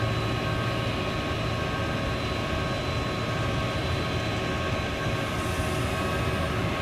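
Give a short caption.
Crane truck engine running steadily to drive the hydraulics while the National 9125A telescopic crane's boom is raised, with a steady whine over the engine's rumble.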